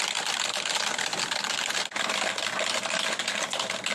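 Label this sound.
clicking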